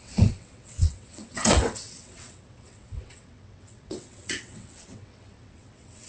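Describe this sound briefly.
Near quiet, broken by about eight soft, scattered taps and knocks.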